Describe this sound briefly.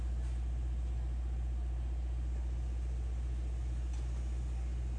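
Heavy construction machinery engine idling steadily, a deep continuous hum.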